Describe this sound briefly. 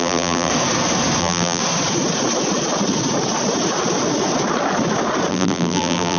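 Taiwan Railways electric multiple unit pulling out of the station: a loud, steady running noise of wheels on rail and running gear.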